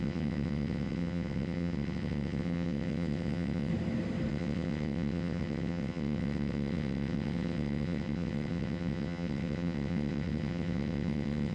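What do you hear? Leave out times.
Steady jet-airliner cabin noise during the climb after takeoff: engine and airflow drone heard from a window seat, with a few constant hums over it.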